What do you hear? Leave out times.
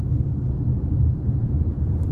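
Road noise inside a moving car's cabin: a steady low rumble of tyres and engine, with a few faint clicks.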